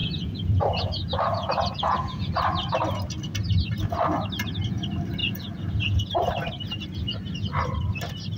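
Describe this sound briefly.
Aseel hen clucking among her chicks' continual high peeping.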